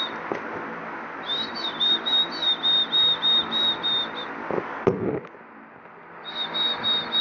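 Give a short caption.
Lutino cockatiel whistling in short repeated phrases of chirped notes.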